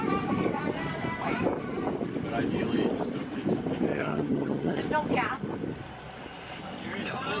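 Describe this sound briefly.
Wind on the microphone and water noise aboard a small open boat underway, with voices talking over it.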